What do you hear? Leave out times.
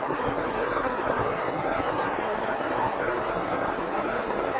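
Volantex Ranger RC plane in cruising flight, heard through its onboard camera's microphone: a loud, steady rush of airflow over the airframe with a faint, steady whine from its electric motor and propeller.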